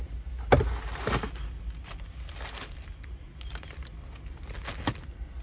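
A car's glove compartment latch clicks open about three-quarters of a second in, followed by a series of short crinkling rustles from a plastic zip-top bag being handled.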